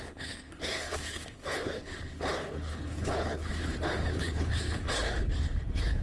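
A woman breathing hard in quick, heavy gasps, about one or two a second, out of breath and shaken after taking an electric shock.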